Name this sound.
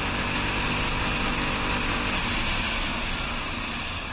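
ATV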